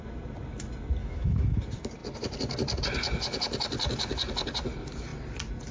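A scratch-off lottery ticket being scratched: a fast run of short scraping strokes, about nine a second, from about one and a half seconds in to about five, with a few single strokes after. A low bump comes just before the run.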